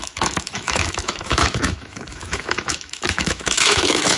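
Plastic packaging crinkling and rustling in irregular crackles as it is handled and pulled open, loudest in a long rustle near the end.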